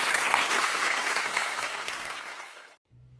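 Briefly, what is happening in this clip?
Applause from many clapping hands.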